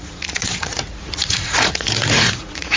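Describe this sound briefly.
Adhesive tape being peeled off a rifle stock and crumpled, in irregular rustling, tearing pulls.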